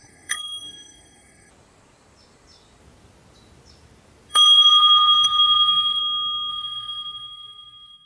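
A small bell struck twice: a short, light ding about half a second in, then a louder strike a few seconds later that rings on with a clear, high tone and slowly fades away.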